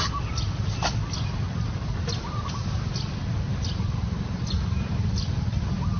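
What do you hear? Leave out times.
Outdoor ambience: a steady low rumble with faint, scattered short chirps and a few sharp clicks.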